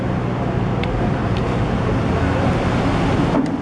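Steady low rumble of road traffic, with one sharp click a little after three and a half seconds in.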